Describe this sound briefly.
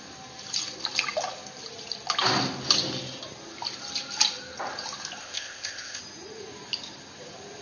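A spoon stirring rice in salted water in an open pressure cooker: liquid sloshing and swishing, with scattered light clicks and knocks of the spoon against the pot.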